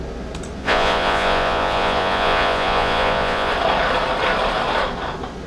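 Rethink Robotics Sawyer robot arm's joint actuators whirring as the arm carries out a planned motion trajectory. The steady whir starts abruptly about half a second in and fades out about a second before the end as the arm comes to rest.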